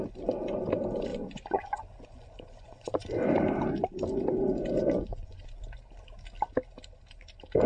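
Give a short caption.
Muffled breathing through a snorkel, heard underwater.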